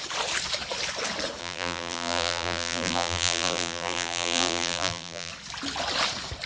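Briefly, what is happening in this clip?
Feet wading through shallow muddy water.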